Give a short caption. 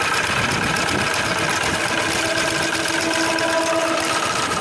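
Old Kubota hand tractor's single-cylinder diesel engine chugging steadily under load as it pulls through a flooded rice paddy.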